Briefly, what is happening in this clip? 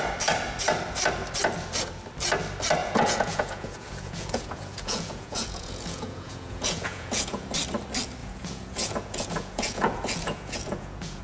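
Hand ratchet clicking rapidly as an 8 mm socket on an extension turns the screw of a worm-drive hose clamp, tightening it onto the fuel filler neck hose.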